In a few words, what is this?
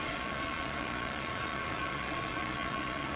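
hair dryer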